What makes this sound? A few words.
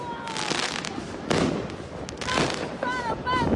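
fireworks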